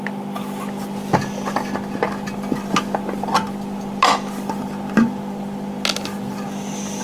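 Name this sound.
plastic packaging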